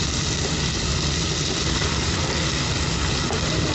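Diced calabresa sausage and onion sizzling in oil in an open aluminium pressure-cooker pot as chopped tomato is added, a steady frying sound with one light tap about three and a half seconds in.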